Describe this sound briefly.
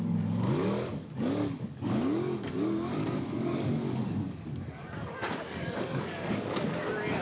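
Rock bouncer buggy's engine revving hard at full throttle, its pitch surging up and down again and again, with sharp knocks.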